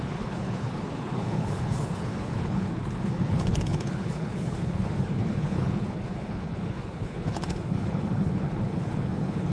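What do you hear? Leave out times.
Porsche Panamera S's 4.8-litre V8 and road noise heard from inside the cabin while driving.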